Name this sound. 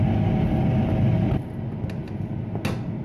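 spatula and pan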